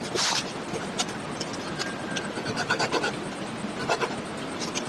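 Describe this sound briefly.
Hand pruning saw rasping into a lychee branch in short, irregular bursts of strokes.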